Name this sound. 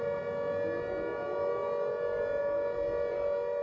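siren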